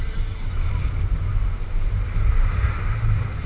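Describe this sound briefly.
Wind buffeting the camera microphone on a boat running through choppy sea.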